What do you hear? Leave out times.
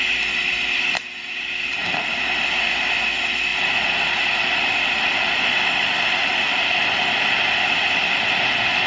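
DC TIG welding arc hissing steadily as a bead is laid with filler rod.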